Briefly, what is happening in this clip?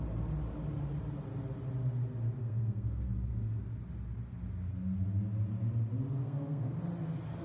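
Exhaust of a Dodge Charger SXT V6 fitted with a Jones turbine muffler, rumbling at low revs and echoing off the concrete of a parking garage.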